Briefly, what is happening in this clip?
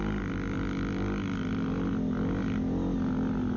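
CFMoto 850 XC ATV engine running under changing throttle on a rough dirt climb, its pitch rising and falling as the rider opens and closes the throttle.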